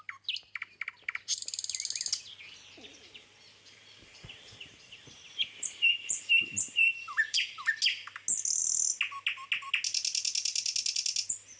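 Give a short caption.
Songbirds chirping and singing.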